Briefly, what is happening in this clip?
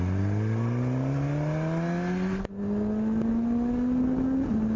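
2017 Suzuki GSX-R1000R's inline-four engine heard from the rider's seat, with wind rush.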